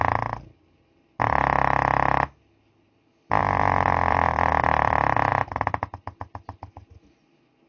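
A bare 4-inch subwoofer driver playing bass hard and distorting, in three loud blasts that break off between them. A rapid stutter of pulses follows about five and a half seconds in, slowing and fading out within a second and a half.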